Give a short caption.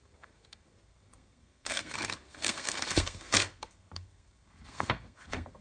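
Tissue paper crinkling as it is handled inside a cardboard shoebox.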